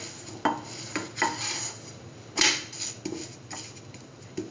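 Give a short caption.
Metal spatula tapping and scraping against a frying pan while a tortilla is turned over and over: irregular clicks and knocks.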